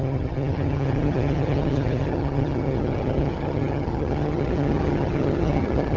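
New Holland TD80D tractor's diesel engine running steadily under way, heard from inside the cab.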